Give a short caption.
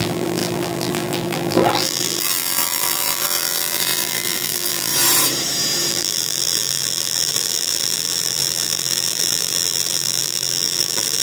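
Table saw ripping a long hardwood beam: the spinning circular blade cuts through the wood with a steady high whine over the motor.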